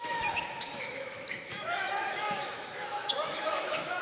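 Basketball arena game sound: a ball being dribbled on the hardwood under a steady murmur of crowd voices. It breaks off abruptly for a moment just after the start at an edit cut, then resumes quieter than the cheering before it.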